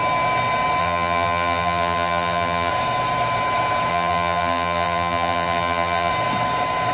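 Steady whirring hum with a thin high whine running over it, unchanging throughout; no separate clicks or knocks stand out.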